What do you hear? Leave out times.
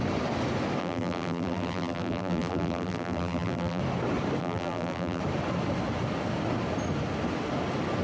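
Narrow-gauge steam train running, heard from an open coach: a steady rumble and clatter of the carriages' wheels on the rails, with no pauses.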